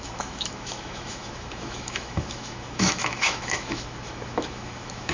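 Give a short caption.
Knife cutting golden kiwifruit in half and the halves being set down on a plate.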